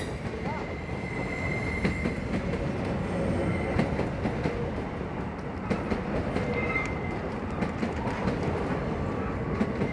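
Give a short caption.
Freight train of covered grain hopper cars rolling past close by: a steady rumble and clatter of steel wheels on the rails.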